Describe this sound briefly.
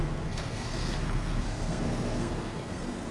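Road traffic.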